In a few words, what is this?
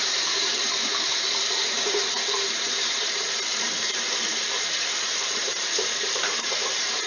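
water tap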